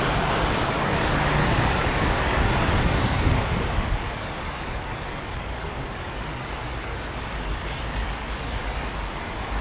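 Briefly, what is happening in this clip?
Wet-road city traffic noise with tyre hiss on wet tarmac, picked up by a bike-mounted camera.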